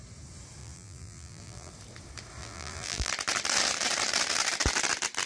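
A World Class Fireball mini firework fountain burning. It starts as a faint fizz, then about two and a half seconds in it flares into a loud spraying hiss shot through with sharp crackles.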